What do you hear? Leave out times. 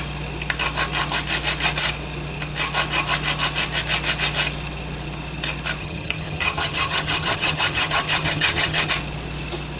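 A thin sanding stick rubbed back and forth over the glued seam of a plastic model kit, sanding it smooth.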